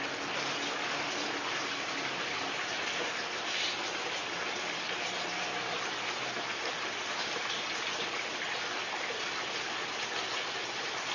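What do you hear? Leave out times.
A steady, even hiss, like rain or running water, with no distinct events.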